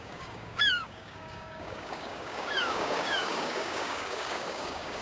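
Seagulls calling, short cries that fall in pitch: a loud one about a second in and two fainter ones near the middle. Behind them is the wash of sea waves, which swells in the middle.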